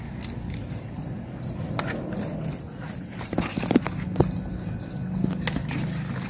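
Leafy garden plants rustling and crackling as they are handled and picked: a quick, irregular string of short crackles, busiest about halfway through.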